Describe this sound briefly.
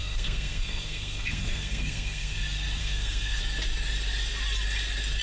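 Small fishing boat's engine and longline hauling gear running steadily, with a few sharp clicks and knocks from the gear as the line comes aboard.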